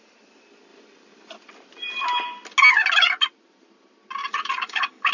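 High-pitched, fast gabbling voice in bursts, like a video lecture's narration played back sped up through a laptop speaker. It starts about one and a half seconds in, after near-silent room tone.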